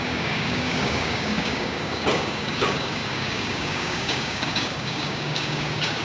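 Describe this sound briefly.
Athens light-rail tram running past on its track: a steady rolling noise with a faint high steady whine, and several sharp clicks as the wheels run over rail joints and points.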